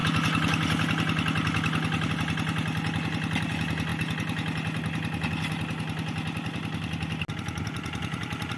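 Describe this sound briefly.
Kubota single-cylinder diesel engine of a two-wheel hand tractor running steadily under load while ploughing a flooded rice paddy.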